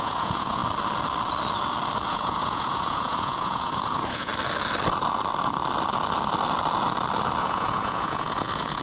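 Ground fountain firework spraying sparks with a loud, steady hiss. Its tone shifts briefly about four and a half seconds in, then carries on.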